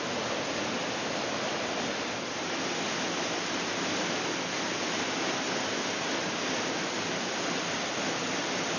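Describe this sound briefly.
Waterfall plunging into a rocky pool, heard close up: a loud, steady rush of falling and splashing water.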